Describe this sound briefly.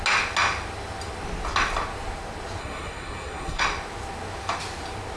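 Dry shredded samosa-sheet strips crackling and rustling as a hand presses them onto a piece of marinated chicken on a ceramic plate: about five short, crisp rustles with light knocks against the plate.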